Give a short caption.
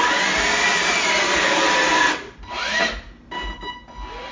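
Electric motors of a hobby robot whining as it drives and works its lifting arm. The sound comes in stop-start bursts with short pauses, its pitch rising and falling as the motors speed up and slow down, with a steady high tone under it while they run.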